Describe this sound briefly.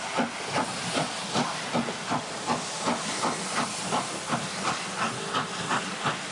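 Steam locomotive working a passenger train away with a steady beat of exhaust chuffs over the hiss of steam from its cylinder drain cocks. The beats quicken as it gathers speed and fade as it draws away.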